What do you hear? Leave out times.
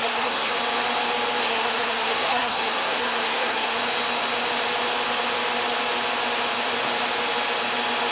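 A 10 kW resonant-lock induction heater running under load while it heats an iron billet: a steady hum with a few fixed tones over a hiss.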